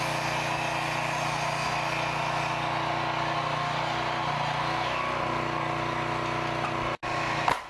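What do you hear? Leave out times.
A small engine running steadily at a constant speed.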